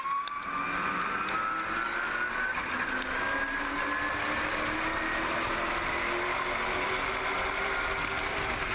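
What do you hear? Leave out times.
Super Late Model race car's V8 engine heard on board, running hard at race speed.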